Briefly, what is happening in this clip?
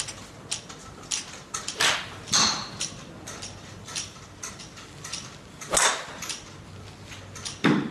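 Golf clubs striking balls at a driving range: a handful of loud, sharp cracks.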